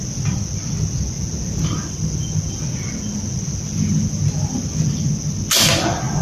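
Steady high-pitched chirring of crickets in the background, then a sharp knock about five and a half seconds in and three more, smaller ones over the next two seconds, from wooden sticks being handled against a wooden workbench.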